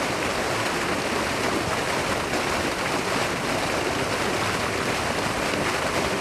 Fontaine Square Marcel-Rajman - Rue de la Roquette
Square Marcel-Rajman, fontaine à 3 étages, square de la Roquette - Paris